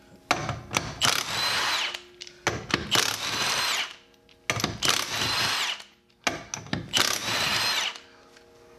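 Milwaukee M18 Fuel cordless impact wrench spinning off a car's lug nuts one at a time: about five short runs of roughly a second each, every one starting with a rising whine, with brief pauses in between as the socket moves to the next nut.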